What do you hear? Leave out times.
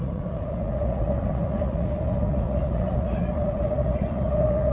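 Interior running noise of a high-speed train carriage in motion.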